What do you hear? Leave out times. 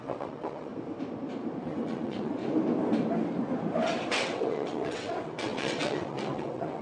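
Fukuoka City Subway 1000N-series train running, heard from inside the car.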